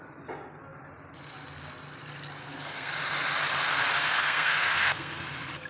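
Water poured into a hot pan of ghee-toasted vermicelli, hissing and sizzling as it hits the hot fat and turns to steam. The hiss swells over a couple of seconds, holds loudest, then drops off sharply about four and a half seconds in and fades soon after.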